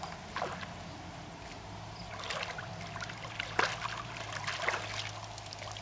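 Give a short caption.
Shallow water sloshing and splashing around bare legs wading through a muddy pond, in uneven surges of a step or a stir at a time.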